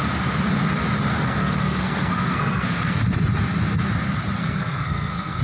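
Steady low rumble of distant city traffic, with a couple of brief low bumps on the microphone about three and a half and five and a half seconds in.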